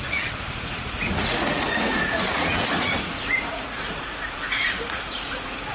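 A pheasant flapping its wings in a quick flurry of rapid beats for about two seconds, starting about a second in. A few short, faint bird calls sound around it.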